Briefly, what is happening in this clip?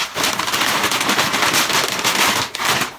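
Cardboard and paper crackling and rustling as cut carton pieces are handled and pushed into a paper shopping bag, in a string of quick crinkles and small knocks.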